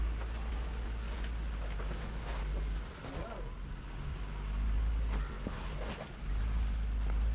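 Jeep Wrangler engine running at low revs while crawling over rock, a deep rumble that swells and eases as it goes.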